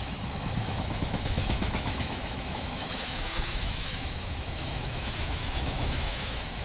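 Intermodal freight train's trailer-laden flatcars rolling past close by: steady, loud noise of steel wheels on rail. A brief high wheel squeal on the curve comes about three seconds in.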